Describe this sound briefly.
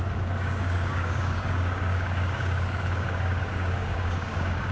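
Steady low drone of diesel railway engines running at a station.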